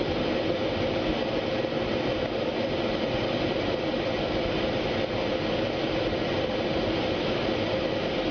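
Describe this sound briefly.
Steady cockpit noise of an F-16 fighter jet in flight: jet engine and airflow heard inside the canopy, an even drone with a constant low hum.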